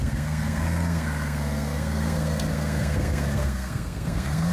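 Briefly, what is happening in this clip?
Daihatsu Feroza's four-cylinder engine running at low speed as the off-roader crawls over rough hillside ground.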